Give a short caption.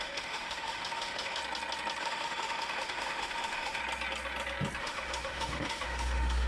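Weeden No. 49 model steam engine running steadily under steam, a rapid even beat of small mechanical clatter and exhaust puffs.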